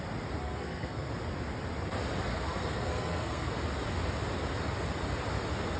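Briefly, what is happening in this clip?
Steady rush of river water pouring over a stepped weir.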